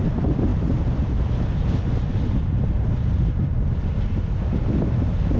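Wind buffeting the microphone of a camera on a moving car, a steady low rumble.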